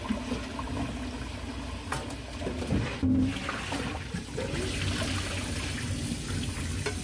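Kitchen tap running into a stainless steel pot of goose barnacles being rinsed, with a few clicks and one loud knock about three seconds in. In the second half the washing water is poured out of the pot into the sink, and the splashing grows.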